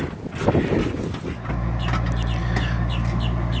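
A steady low mechanical hum sets in suddenly about one and a half seconds in and holds an even pitch.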